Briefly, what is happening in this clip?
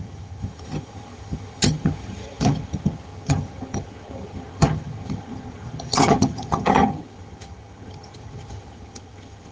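Scattered clicks and knocks of metal pliers and a plastic toy being handled on a small steel dish.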